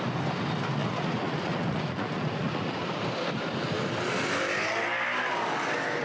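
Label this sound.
train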